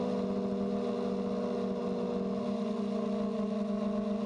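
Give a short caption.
Blade 200QX quadcopter's brushless motors and propellers buzzing steadily in flight, heard from the GoPro mounted on the copter. The pitch wavers slightly as it manoeuvres, while it carries a GoPro that is a little heavy for it.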